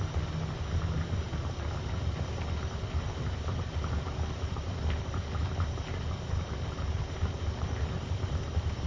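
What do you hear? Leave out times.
A salmon head simmering in a pan on a portable gas stove, heard as a steady low rumble.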